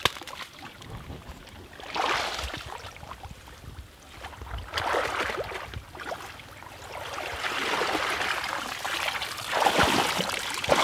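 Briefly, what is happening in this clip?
Water splashing and pouring out through a woven basket as it is scooped through a shallow, weedy pond and lifted out.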